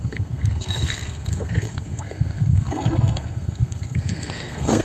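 Shallow lake water splashing and lapping around a wading angler's legs as he plays a hooked carp, over a low rumble. The splashing swells louder near the end.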